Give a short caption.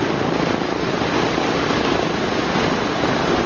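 A B-17G Flying Fortress's four Wright R-1820 Cyclone radial engines running steadily on the ground, propellers turning.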